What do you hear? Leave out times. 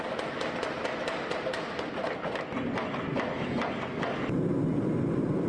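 A hydraulic forging press whines steadily.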